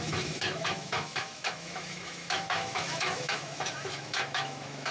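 Metal spatula scraping and clacking against a wide steel frying pan as rice pin noodles are stir-fried and scooped up, over the sizzle of frying. About fifteen quick, sharp scrapes, with a short lull before the middle.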